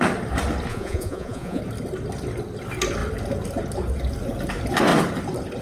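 Dry ice sublimating vigorously in a cylinder of water, bubbling and churning steadily. A sharp knock comes just after the start, and a brief louder noise about five seconds in.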